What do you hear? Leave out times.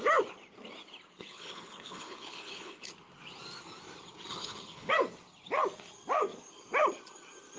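A dog barking at a remote-control toy truck it is chasing in play. About twenty short, sharp barks come in four runs.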